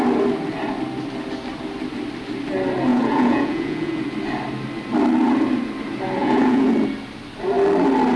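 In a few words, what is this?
dinosaur roar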